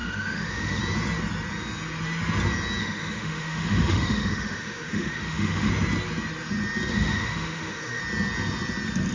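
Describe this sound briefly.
Electric hand mixer running steadily, its twin metal beaters churning a thick peanut butter and cream cheese mixture in a glass bowl. The motor's high whine wavers and dips in pitch now and then over a lower churning.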